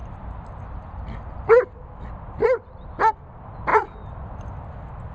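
A dog barks four times, short sharp barks about two-thirds of a second apart, starting a little under one and a half seconds in. These are play barks while two dogs face off in rough play.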